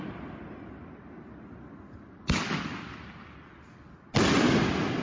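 500-gram aerial firework cake firing. The echoing tail of an earlier boom fades at the start, then a sharp bang comes about two and a half seconds in and a bigger boom near the end that rolls away in echoes.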